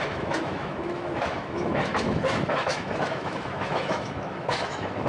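Passenger train's coach wheels clattering over rail joints and points, irregular sharp knocks over a steady running rumble, heard from an open coach doorway.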